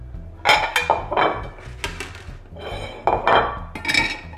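Kitchen clatter: a run of sharp knocks and clinks from plates, utensils and cookware being handled on a worktop, some ringing briefly.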